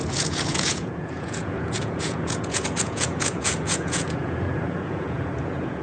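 Crisp fried potato chips crunching: a dense burst of crunches, then steady crunchy chewing at about three crunches a second that stops about four and a half seconds in.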